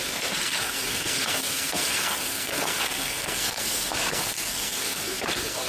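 Pork offal sizzling on a hot flat steel griddle as a metal scraper pushes and turns it, the blade clicking and scraping on the steel every so often, with two sharp clacks near the end.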